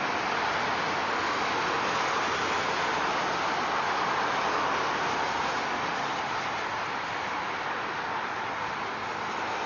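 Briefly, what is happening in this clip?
Boeing 747's four jet engines heard as a steady, even rush of jet noise as the freighter comes in on final approach and lands.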